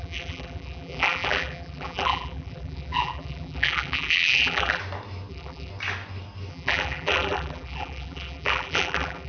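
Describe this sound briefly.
Plastic toy building bricks clicking and clattering as they are picked from a loose pile and pressed onto a build, in scattered knocks.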